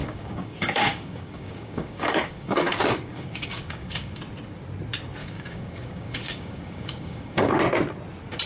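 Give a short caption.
Scattered sharp metal clicks and taps of small parts and fingers working on the exposed rear end of a 24-volt alternator, the rectifier and brush-holder area.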